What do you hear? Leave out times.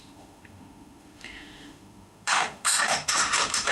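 Metallic clicking and scraping from a lever-lock impression pick being worked in the keyhole of a CR 6+6 lever mortise lock, the steel tool clicking against the lock's levers.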